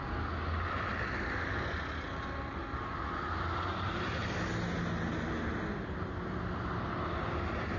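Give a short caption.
Heavy trucks' engines running and driving along.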